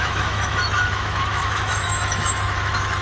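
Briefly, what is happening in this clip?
Tractor engines running steadily, the nearest a crawler tractor pulling a plough through the soil.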